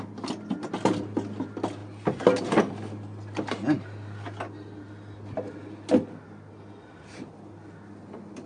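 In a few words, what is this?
metal clinking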